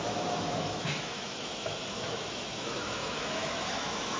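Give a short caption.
CNC wood router with an automatic tool changer.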